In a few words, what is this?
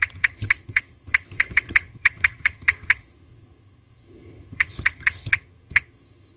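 clicking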